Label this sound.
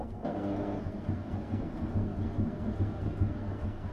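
washing machine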